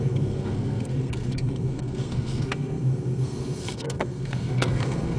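A 2000 Pontiac Sunfire's four-cylinder engine running as the car is driven, heard from inside the cabin as a steady low hum with road noise. A few scattered short clicks and knocks come through, mostly in the second half.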